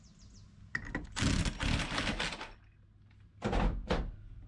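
Cordless impact wrench hammering a nut tight on a Honda Dio scooter's CVT pulley, in one burst of a little over a second. Two short knocks follow near the end.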